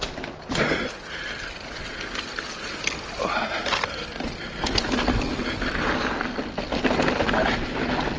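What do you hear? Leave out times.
Mountain bike riding a dirt trail: tyre noise on the ground, with the bike's knocks and rattles over bumps throughout.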